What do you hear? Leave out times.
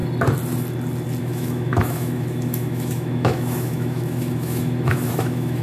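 Hands kneading bread dough in a plastic basin.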